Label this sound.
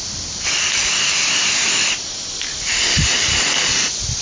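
spray paint can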